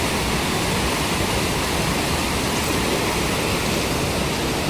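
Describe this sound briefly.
Mountain stream rushing over a small rocky cascade: a steady, unbroken rush of whitewater.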